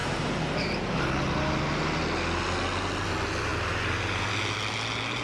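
International Harvester tractor's diesel engine running hard as the tractor drives past, a steady low drone with a noisy rush over it.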